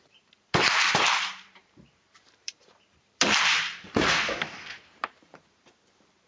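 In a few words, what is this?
gunshot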